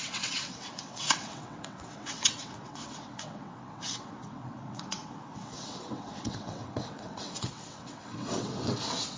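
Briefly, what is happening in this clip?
A sheet of origami paper being folded and creased by hand: faint rustling and rubbing, with a few sharp crinkles as creases are pressed down.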